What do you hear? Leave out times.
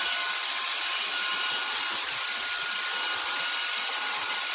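Wooden mallet tapping notched wooden lattice slats together, with scattered wooden knocks over a steady hiss.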